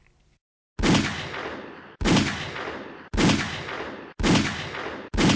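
Five 9mm pistol shots from a short-barrelled Sig P938 firing Winchester Ranger T 147-grain hollowpoints, about a second apart, each with a short decaying tail.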